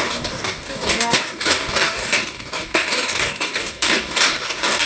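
Floating river-current paddle-wheel generator running: a continuous irregular mechanical clatter of knocks and rattles from the turning wheel and its chain-and-gear drive.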